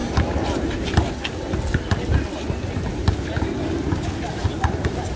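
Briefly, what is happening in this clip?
A basketball bouncing on an asphalt court, with sneakers scuffing as players run, heard as irregular knocks over a background of players' voices.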